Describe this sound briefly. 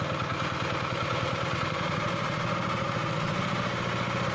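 Small stationary engine running steadily just above idle with its governor off, belt-driving an alternator under load.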